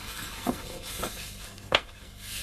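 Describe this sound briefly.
Kraft cardstock being handled and slid about on a tabletop: light paper rustling with scattered small taps and clicks.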